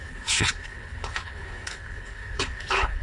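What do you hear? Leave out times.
Light scattered clicks and a brief rustle as a cardboard screen-protector box and a frosted plastic case are handled and set down on a tabletop, with a faint steady high-pitched tone underneath.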